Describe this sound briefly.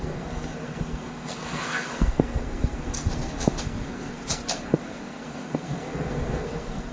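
Fleece liners and bedding being handled and spread over a wire-grid guinea pig cage: soft rustling of fabric with scattered clicks and a few louder knocks against the cage.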